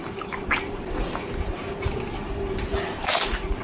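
Close-miked mouth sounds of chewing a crisp puri filled with yogurt and spicy water: small wet clicks and chews, with one louder, brief burst about three seconds in.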